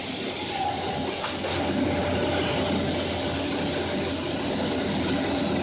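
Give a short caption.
Sun Glory circle grinding and washing machine running: a steady mechanical din with a constant low electrical hum and a strong, even hiss.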